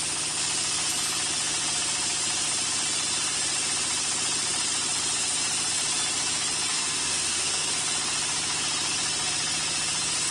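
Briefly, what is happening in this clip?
Sawmill band saw running and cutting lengthwise through a log: a loud, steady machine din with a constant hum.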